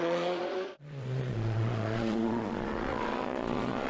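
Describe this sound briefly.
2022 Porsche 718 Cayman GT4 RS's naturally aspirated 4.0-litre flat-six passing trackside at speed, revs rising and falling repeatedly as the car accelerates and slows through corners, across several abrupt cuts between passes.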